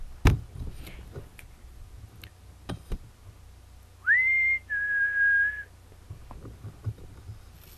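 A person whistling two clear notes: a short one sliding up and then holding, followed by a slightly lower, longer a half, about four seconds in. Earlier come a few sharp thumps, the loudest about half a second in.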